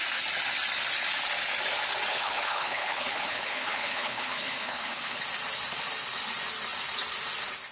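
High-volume flood coolant stream from a milled aluminium nozzle gushing steadily into a plastic container as it fills. The pour cuts off suddenly about seven and a half seconds in.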